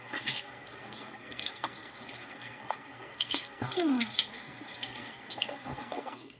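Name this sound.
water tap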